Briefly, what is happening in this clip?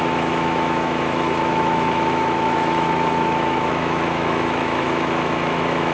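Tractor-mounted leaf blower running steadily, its engine drone and a steady high fan whine mixed with the compact tractor's engine.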